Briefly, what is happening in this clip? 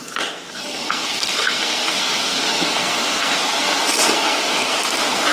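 Besan sev dough pressed from a metal sev maker into hot refined oil.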